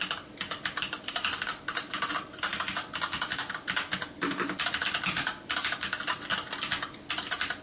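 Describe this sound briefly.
Fast typing on two mechanical keyboards with linear switches.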